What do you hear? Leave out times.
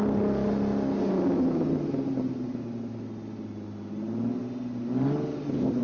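A car engine revving, its pitch climbing and dropping again and again.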